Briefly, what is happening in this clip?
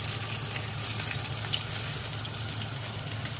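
A split horse mackerel frying in oil in a nonstick pan.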